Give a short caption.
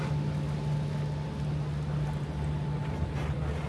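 Excursion boat's engine running with a steady low hum, over a steady rushing noise.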